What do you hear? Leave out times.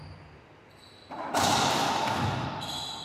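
Racquetball rally: sharp, echoing pops of the ball being struck by racquets and rebounding off the court walls.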